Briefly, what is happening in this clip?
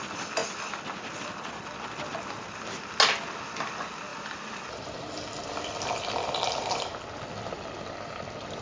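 Risotto of rice, porcini and broth simmering in a stainless steel pot, a faint bubbling and sizzling.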